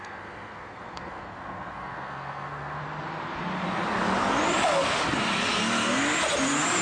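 Turbocharged BMW E30 with an E34 M5 straight-six engine approaching at speed and getting louder, its engine note rising and falling as it revs hard from about halfway in. A thin high whistle sits above the engine over the last few seconds.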